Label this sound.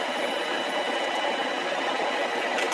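plastic packet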